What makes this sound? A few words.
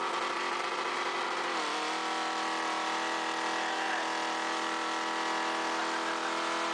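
buggy engine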